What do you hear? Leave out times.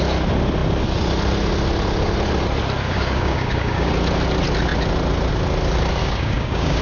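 Racing kart's small engine running hard, heard on board, its pitch dipping and rising a little as the kart slows for corners and accelerates out of them.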